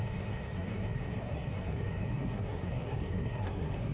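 A car's engine and tyre rumble heard from inside the cabin as the car pulls away through an intersection from a traffic light and drives on; a steady low rumble.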